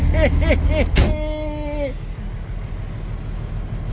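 A German Shepherd whining in a quick run of short rising-and-falling cries, then a sharp click about a second in, followed by one longer steady whine. Underneath is the low rumble of a semi truck's engine idling.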